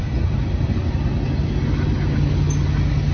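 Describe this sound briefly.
Freight cars rolling past on the rails with a steady low rumble.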